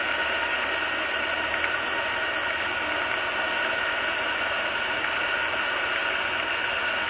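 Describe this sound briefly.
Diamond DA20 light aircraft's piston engine and propeller running steadily in flight, heard inside the cockpit, with a thin high whine held above the drone.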